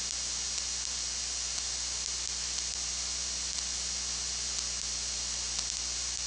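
Recording noise only: a steady hiss and low electrical hum, with irregular sharp clicks scattered throughout. A few louder clicks come about two and a half seconds in. No game sound or crowd is heard.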